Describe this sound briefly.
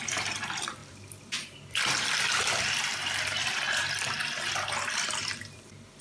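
Water poured from a plastic bowl into a plastic tub in three pours with short breaks between them. Before the pouring there are a few sharp knocks and clicks.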